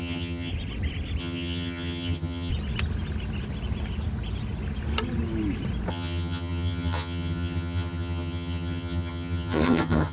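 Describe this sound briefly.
Cleaver chopping oyster mushrooms on a wooden chopping block.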